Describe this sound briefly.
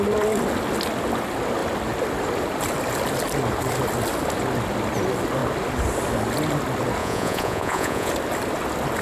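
Steady rush of flowing river water, with a few short clicks scattered through it.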